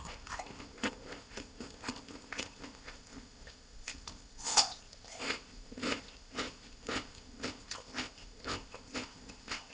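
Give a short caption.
Close-miked biting and chewing of raw cucumber.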